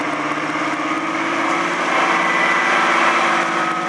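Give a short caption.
Class 55 Deltic diesel locomotive's twin Napier Deltic two-stroke engines running as it pulls away.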